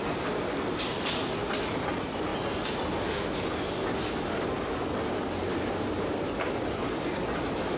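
Steady mechanical rumble of a metro escalator carrying riders down into an underground station, with a few light clacks over the station's general din.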